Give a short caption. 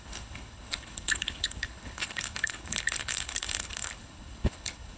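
Plastic lipstick tubes being handled: scattered clicks and taps of plastic.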